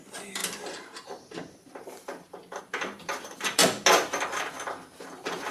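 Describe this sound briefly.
Irregular knocks, clunks and scrapes of hardware being handled and fitted inside a car door as a power door lock actuator and its lock rod are installed, with several louder clunks among the rattling.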